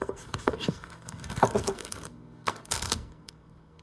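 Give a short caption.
Cardboard product box being handled: irregular rustling and light knocks.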